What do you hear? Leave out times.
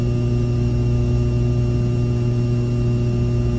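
Steady low electrical mains hum with a few evenly spaced overtones, beginning abruptly.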